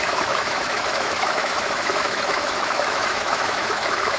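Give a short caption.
Small brook running steadily: an even, unbroken rush of flowing water with no pauses or changes.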